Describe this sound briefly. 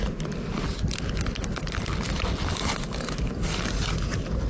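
Spice packets crinkling as powdered masala is shaken out over a steel bowl of raw chicken, heard as a run of small scattered crackles and crinkles.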